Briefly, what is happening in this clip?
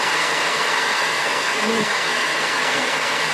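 Bee vacuum's motor running steadily, a continuous even whoosh of suction with no change in speed.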